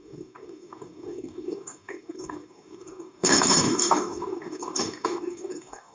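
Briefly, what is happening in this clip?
A metal spoon clinks faintly in a saucepan of simmering palm-sugar syrup.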